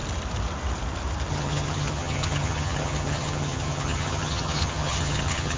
Tempelhofer Feld, Berlin, Deutschland - dry leaves in the wind, city hum
place revisited on a cold spring day, remains of snow all around, constant wind from the north amplifies the city hum, dry leaves and branches of poplar trees.
(SD702, Audio Technica BP4025)